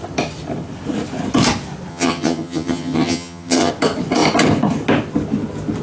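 Hand wrench clinking and knocking against a stiff steel leaf-spring shackle bolt on a golf cart's rear spring hanger as the bolt is worked out: irregular metallic clicks, with one sharper knock about one and a half seconds in.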